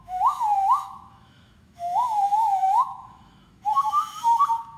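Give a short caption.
Wooden zabelê (nose flute) blown through the nose, with the open mouth and tongue shaping the pitch: a breathy whistle in seven short phrases, each note swooping up and dropping back, the last a lower held tone.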